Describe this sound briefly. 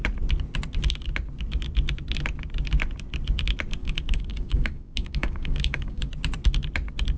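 Continuous fast typing on a Mode SixtyFive custom mechanical keyboard.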